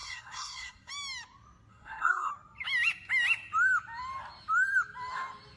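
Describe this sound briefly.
Black-throated laughingthrush singing.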